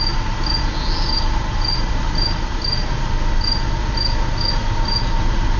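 Insect chirping: short, high chirps repeating about twice a second, with a faint steady hum underneath.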